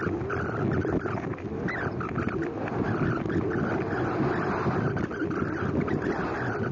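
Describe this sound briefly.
Motorbike engine running steadily while riding, mixed with wind and road noise.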